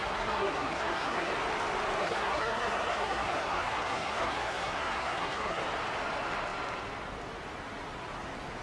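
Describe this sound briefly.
A steady rushing noise.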